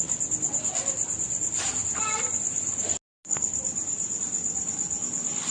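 A high-pitched insect trill, a steady chirp pulsing several times a second, typical of a cricket, breaking off for a moment about three seconds in. Faint handling noise and a light knock lie underneath.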